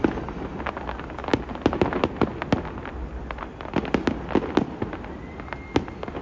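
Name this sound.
fireworks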